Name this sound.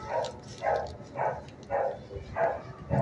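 dog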